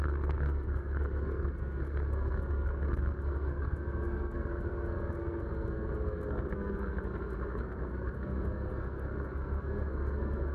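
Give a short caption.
Side-by-side UTV engine running under way, heard from on board. A steady low rumble sits under an engine note that slowly rises and falls with the throttle.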